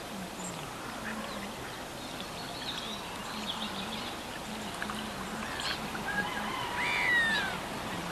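Ducks quacking on open water, with small birds giving short high calls and one falling whistle near the end, over a steady hum of distant road traffic.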